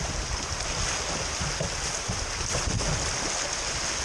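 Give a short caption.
Whitewater creek rushing around a canoe as it runs a rapid, with low gusty wind rumble on the microphone. A few brief sharp knocks come through.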